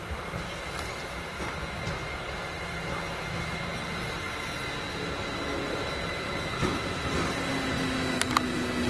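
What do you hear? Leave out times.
PKP Cargo Siemens Vectron electric locomotive 193-503 running light toward the listener.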